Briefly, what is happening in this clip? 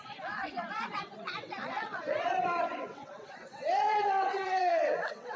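Speech only: several voices talking over one another.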